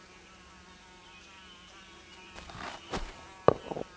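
Insect buzzing, a steady wavering hum. About two and a half seconds in come a few light knocks and scrapes as a small object is set against a wall.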